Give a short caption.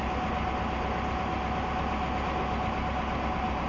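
Caterpillar diesel engine of a Ford L8000 derrick digger truck running steadily to power the hydraulic boom as it is raised, with a steady high whine over the engine's low drone.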